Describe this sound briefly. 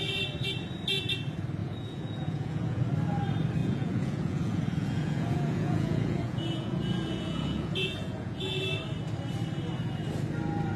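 Busy market street: a steady din of traffic and voices.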